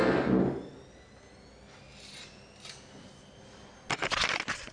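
A short loud sound at the start that dies away within a second, then a low hum. From about four seconds in comes a rapid, crackling run of handling noise as a hand rubs and fumbles against the camera's microphone.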